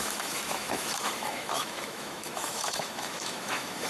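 A few faint, scattered clicks and knocks, the sharpest about three seconds in: handling and movement noise from a person getting up and moving about.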